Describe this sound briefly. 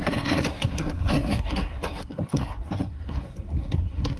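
Dogs' claws clicking and scrabbling on wooden deck boards as two dogs move about and play, a fast irregular run of clicks and knocks with low rumbling underneath.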